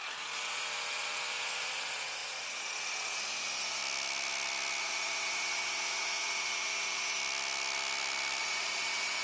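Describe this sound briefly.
Bosch Bulldog rotary hammer drilling into a concrete wall.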